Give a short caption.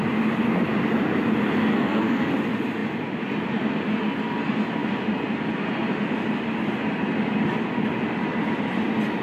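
Union Pacific diesel locomotives and a long double-stack container freight train rolling past, a steady rumble of wheels on rail.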